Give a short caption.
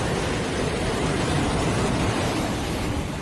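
Surf washing onto a sandy beach: a steady rushing noise.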